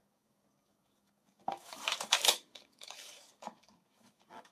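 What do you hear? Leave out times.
Short scratchy strokes of a pencil marking a wooden board, with a few light clicks and knocks of tools being handled.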